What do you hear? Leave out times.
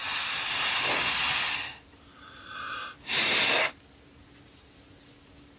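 Breath blown through a drinking straw in four separate puffs.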